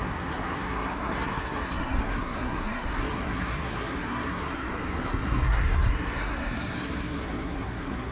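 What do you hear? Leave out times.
Airbus A340-313 jet engines running at taxi power, heard from a distance as a steady hiss over a low rumble.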